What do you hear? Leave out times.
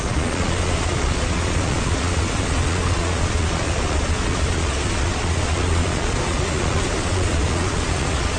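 Steady, even rushing noise with no distinct splashes, calls or other events.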